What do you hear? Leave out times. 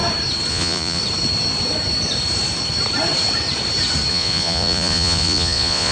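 An Asian elephant feeding on a pile of cut bamboo and grass.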